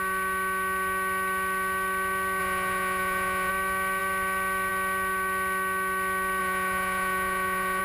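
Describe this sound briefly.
Dynam Hawk Sky's electric motor and propeller whining steadily in flight, picked up by the onboard camera, with a low rush of wind underneath.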